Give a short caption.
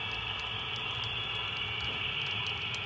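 Model railroad hopper cars rolling past on the track: a steady rolling hiss from the wheels, with many light clicks.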